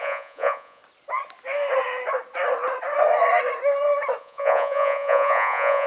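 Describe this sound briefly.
A pack of rabbit-hunting dogs barking and baying in a rapid run of short, overlapping barks: the dogs have jumped a rabbit and are running its scent.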